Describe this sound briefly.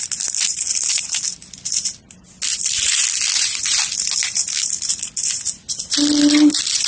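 Small plastic bags of diamond painting square drills crinkling as they are picked up and handled.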